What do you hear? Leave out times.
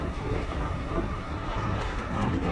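Steady wind rush buffeting the microphone of a camera on a road bike moving at about 23 mph.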